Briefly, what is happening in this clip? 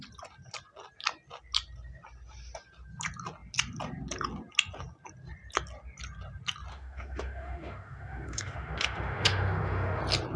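A person chewing crisp pani puri shells with green chillies, close up: many sharp crunches over wet chewing.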